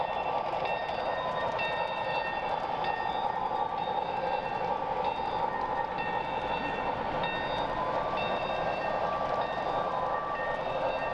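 HO scale model steam locomotive running on a layout, heard over a steady hall din, with a high ringing tone that comes and goes.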